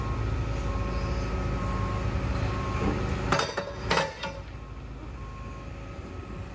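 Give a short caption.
Hitachi ZX170W-6 wheeled excavator's diesel engine running while the hydraulics swing the upper structure and move the boom.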